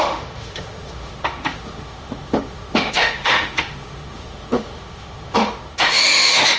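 Stainless steel wheel-folding linkage of a rolling welding table being worked as the casters swing down: a string of sharp clicks and knocks, then a longer scraping rub about five and a half seconds in.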